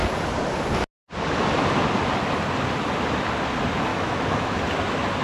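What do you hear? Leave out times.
A forest stream running over rocks: a steady wash of rushing water.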